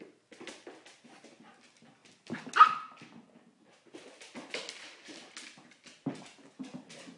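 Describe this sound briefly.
A dog barking: four loud, sharp single barks.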